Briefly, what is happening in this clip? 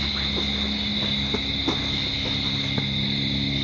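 Crickets chirping in a steady, continuous high-pitched chorus, with a faint low steady hum underneath and a few faint clicks.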